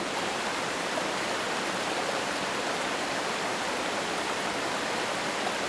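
Steady rush of whitewater, rising in just at the start and then holding even.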